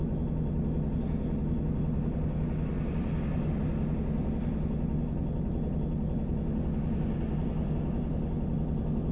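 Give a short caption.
Isuzu Erga non-step city bus (2TG-LV290Q3) running, its diesel engine and drivetrain giving a steady low hum.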